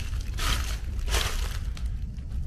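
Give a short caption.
Footsteps crunching over dry leaf litter and debris at an even walking pace.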